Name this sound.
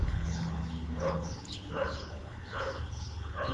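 dog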